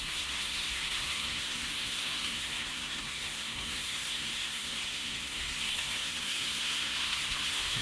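Raw bacon strips sizzling on a hot flat-top griddle on high heat: a steady frying hiss that grows a little louder near the end as more strips go down.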